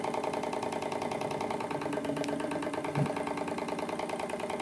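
Small gas-fired Stirling engine generator running steadily: a fast, even mechanical rattle from its pistons and magnet-ringed flywheel. A short low sound comes about three seconds in.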